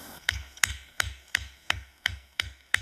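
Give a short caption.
A carved wooden tarp peg being hammered into the ground.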